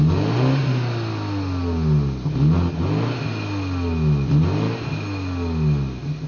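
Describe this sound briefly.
2021 BMW X3 xDrive30i's 2.0-litre turbocharged four-cylinder heard through its stock dual exhaust with round chrome tips.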